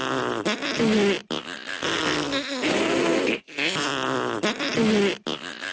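Several voices blowing raspberries, a buzzing flutter of the lips, in bursts about two seconds long with short breaks between them.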